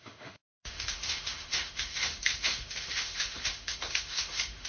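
Rapid, uneven clicking and tapping, about five a second, of a small dog's claws on a hardwood floor.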